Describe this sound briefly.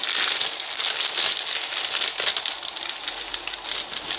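Plastic packaging crinkling and rustling as craft wadding is handled and pulled out of its bag.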